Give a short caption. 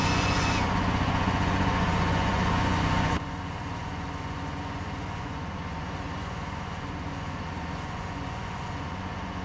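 Frontier OS27 sawmill's petrol engine running steadily at idle.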